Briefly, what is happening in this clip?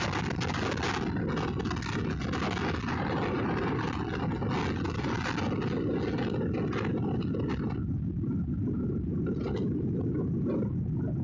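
Loud wind rush and rumble on the microphone with road and engine noise from a moving vehicle.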